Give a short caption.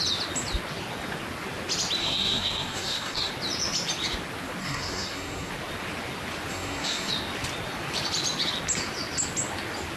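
Birds chirping in short, repeated high calls throughout, over a faint steady hiss of light rain.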